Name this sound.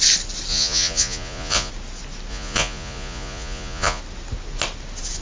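phone button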